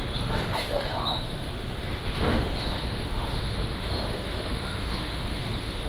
西門市場, 台南市東區 - Old market
Old market, Is being renovated, Walking in the traditional market, A small number of stores in business
Tainan City, Taiwan